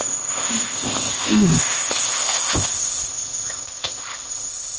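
Night insects chirring in one steady high-pitched band, with faint voices now and then and a single sharp click about four seconds in.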